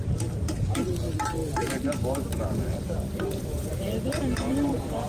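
Saag paratha frying on a hot flat griddle, sizzling, with frequent sharp clinks and taps of metal utensils.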